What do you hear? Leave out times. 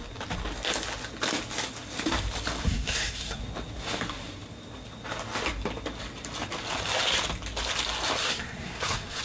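Foil wrappers of 2018 Bowman Jumbo baseball card packs crinkling and tearing as they are pulled from the box and ripped open, in several bursts with short quieter gaps and a few sharp crackles.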